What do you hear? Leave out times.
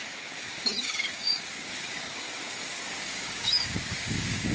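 Gulls calling overhead in repeated bursts of sharp, high cries, with a few quieter stretches between the bursts.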